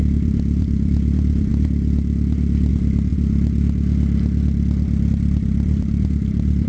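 Suzuki GSX-R 750 sport bike's inline-four engine running steadily under the rider at low speed, a constant low rumble with no revving.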